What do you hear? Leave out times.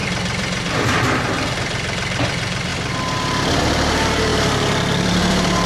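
An engine running at idle, its speed shifting up and back down a couple of times.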